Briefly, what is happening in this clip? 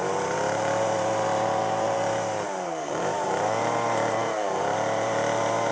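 Two-stroke chainsaw running at high revs as it carves into a silver maple trunk.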